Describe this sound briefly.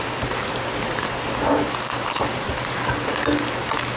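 Thick, wet henna paste being stirred and mashed with a spatula in a bowl: faint, irregular wet smacks and small clicks. The paste is close to a toothpaste-like consistency, with a few dry, crumbly bits still being worked in.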